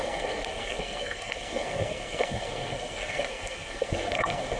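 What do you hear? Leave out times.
Underwater sound picked up by a camera below the surface.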